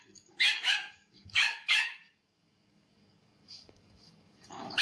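An Indian Spitz barks: a quick run of about five sharp barks in the first two seconds, a short pause, then one more bark near the end.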